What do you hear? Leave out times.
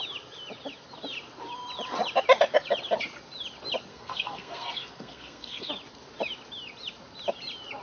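A flock of backyard chickens clucking and calling.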